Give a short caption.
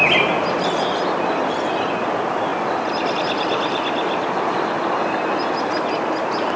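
Small birds chirping in quick runs of short high notes over steady outdoor background noise.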